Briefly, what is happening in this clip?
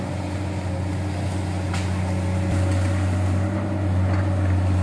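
Komatsu PC200 hydraulic excavator's diesel engine running steadily under load as the machine pushes through brush.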